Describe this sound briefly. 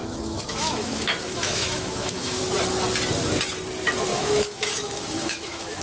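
Duck confit meat and fried duck-skin crackling sizzling on a flat-top griddle. A metal spatula chops and scrapes against the griddle plate in irregular sharp clicks and knocks.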